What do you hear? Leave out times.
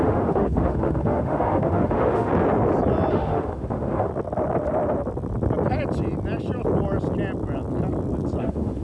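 Wind buffeting the microphone of a bicycle-mounted camera during a fast downhill ride, a loud, steady rush.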